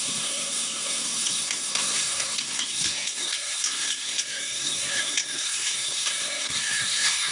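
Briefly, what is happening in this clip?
Stick (arc) welding on steel plate: a steady crackling hiss from the arc.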